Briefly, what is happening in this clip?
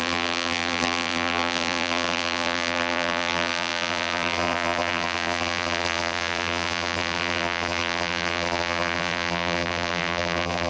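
Boeing 757's twin jet engines running at high power as the airliner moves along the runway past the listener, likely on its take-off roll.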